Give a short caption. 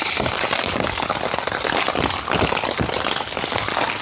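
Food frying in a cast iron skillet: a steady sizzle full of small crackles and pops of spitting fat.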